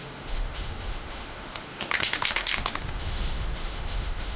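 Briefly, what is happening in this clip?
Aerosol can of rust converter hissing as it is sprayed in many short bursts onto a bare steel rear axle housing.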